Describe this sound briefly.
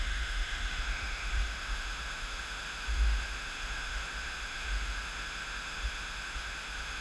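Steady rushing hiss of open river water flowing below a dam, over a low, uneven rumble.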